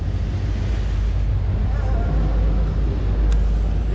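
Motorboat underway: wind buffeting the microphone over a steady low rumble of engine and water along the hull, with a single sharp click about three and a half seconds in.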